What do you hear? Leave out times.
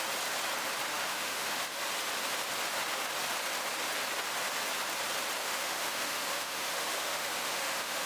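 Heavy rain pounding on pavement and a storm-drain grate, a steady hiss.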